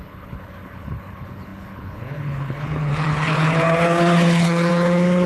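Honda Civic with no muffler driving past, its four-cylinder exhaust note growing louder and rising slightly in pitch as it accelerates. It is loudest as it goes by, near the end.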